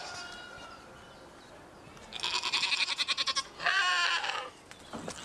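Goats bleating: a drawn-out call that fades at the start, then two loud bleats, a quavering one about two seconds in and another just after it.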